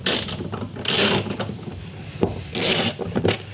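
Socket ratchet wrench clicking in several rasping bursts as it is worked back and forth, loosening the bolts that hold a mill's Z-axis column to its wooden shipping board.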